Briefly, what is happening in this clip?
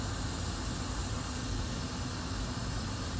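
Hot air rework station blowing a steady hiss of air while the integrated RAM chips on a MacBook Air logic board are reflowed.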